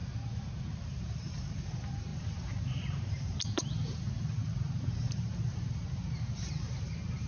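Outdoor forest ambience: a steady low rumble, with two sharp clicks in quick succession about three and a half seconds in and a few faint short bird chirps near the end.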